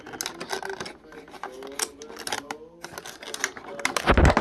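Cardboard scratching and tearing as fingertips pry open a perforated door on a cardboard advent calendar box. From about three and a half seconds in there is much louder crackling and rustling as the box and the torn flap are handled.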